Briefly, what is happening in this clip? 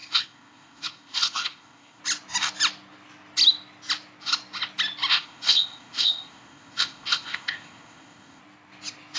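Male brown-throated sunbird giving sharp, short chirping calls in quick irregular runs, broken by brief pauses.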